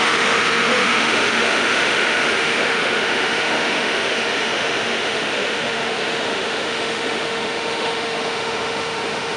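Diesel engine of a rail-mounted grapple excavator running as the machine rolls past along the track, its engine hum and wheel-on-rail noise fading as it moves away.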